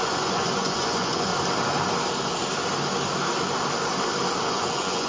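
Two handheld gas torches burning steadily, their flames blown into a sand-and-plaster crucible to melt scrap aluminium cans, making a continuous, unbroken rushing noise.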